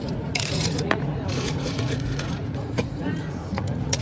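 Ice cubes tipped from a metal scoop into a cocktail glass, clattering in several short, sharp bursts.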